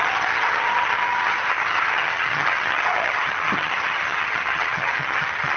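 Audience applauding, with a cheer held for about a second near the start.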